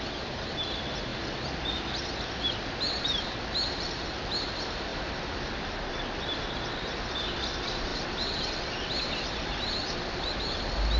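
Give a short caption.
Small birds chirping at daybreak: many short, quick, downward-sliding chirps, scattered irregularly over a steady hum of city background noise.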